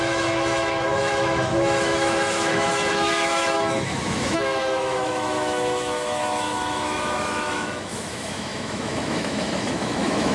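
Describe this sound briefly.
A locomotive's multi-chime air horn sounds as a train passes.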